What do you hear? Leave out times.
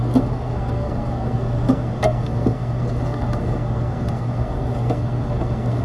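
90% Carrier gas furnace running with a steady low hum, with scattered light clicks and knocks from plastic drain fittings being handled beneath it.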